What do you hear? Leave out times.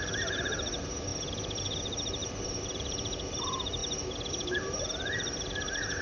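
Night chorus of crickets and other insects.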